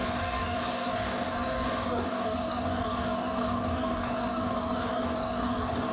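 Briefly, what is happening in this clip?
A small handheld power tool running with a steady drone.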